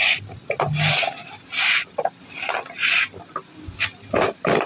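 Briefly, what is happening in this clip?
Hand squeezing and turning raw potato sticks in a dry flour-and-spice coating in a bowl, soft irregular rustling and squelching.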